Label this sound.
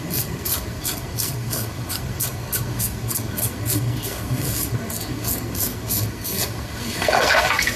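safety razor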